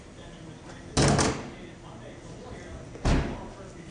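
Two loud slams from a 2011 Chevrolet Cruze's body, about two seconds apart, each a short deep thud.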